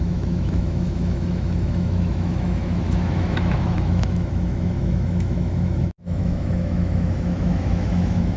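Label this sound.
machine hum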